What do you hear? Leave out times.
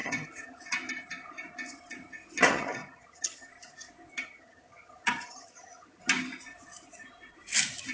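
Masking tape being pulled off the roll in short rips and wrapped around the condenser inlet joint, with scattered handling knocks and rustles against the steel condenser tank. A faint steady hum runs underneath.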